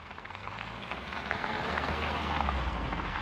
Sound effects > Vehicles
a combustionengine car driving by
car, combustionengine, driving